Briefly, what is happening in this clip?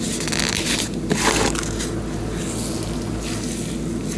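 Small plastic toy containers handled and opened by hand.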